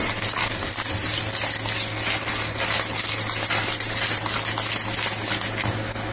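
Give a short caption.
Fingers working thick besan (gram-flour) batter around a plastic bowl: a run of soft wet squelches and small clicks, over a steady low hum.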